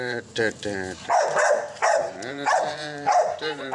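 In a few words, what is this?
dog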